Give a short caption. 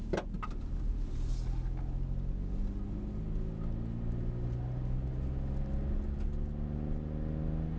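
Toyota Aygo's engine, fitted with a K&N intake, heard from inside the cabin over a steady low road rumble, pulling hard through the gears: its note climbs several times.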